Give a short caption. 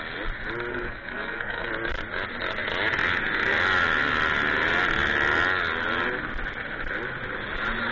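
Small Jawa two-stroke moped engine ridden at full throttle, its pitch climbing and dropping back again and again as it revs out through the gears.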